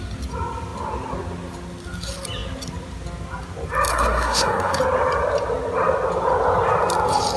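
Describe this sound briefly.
Knife blade scraping and stripping the fibrous outer skin off a moringa drumstick pod in short, scratchy strokes.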